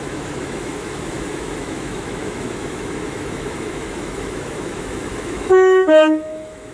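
Great Western Railway Class 800 IET pulling out of the platform with a steady hum of running. About five and a half seconds in, it sounds a loud two-note horn, a short high note then a lower one, each under half a second.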